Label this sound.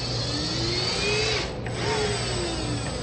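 robot arm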